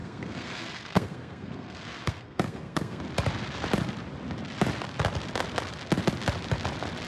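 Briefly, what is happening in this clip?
Aerial fireworks display.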